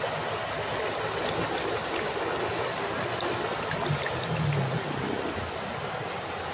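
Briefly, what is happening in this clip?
Shallow river flowing over and around rocks: a steady rushing of water.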